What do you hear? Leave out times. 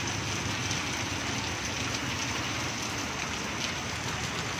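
Heavy rain falling steadily: a dense, even hiss with scattered sharp ticks.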